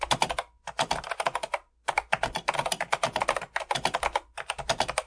Typing sounds: PC-1600 XT keyboard
Typing test of a PC-1600 keyboard. Switches are (probably) Mitsumi KCM. I have done my best to eliminate the sound of the stabilizer wires but the space bar is difficult and I haven't been able to silence it.
keyboard, keystroke, mechanical, type, typing, vintage